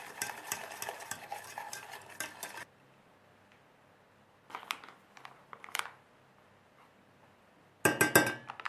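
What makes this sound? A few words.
stirring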